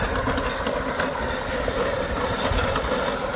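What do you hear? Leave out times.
Traxxas X-Maxx electric RC monster truck's motor and drivetrain whining as it tows a manual reel mower through grass, its pitch shifting with speed, mixed with the whirr of the spinning reel blades.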